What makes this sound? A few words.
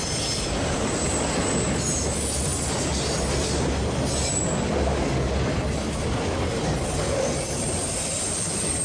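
freight train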